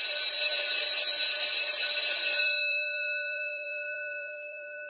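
A bell ringing steadily for about three seconds, then stopping, its tone fading out slowly over the next few seconds.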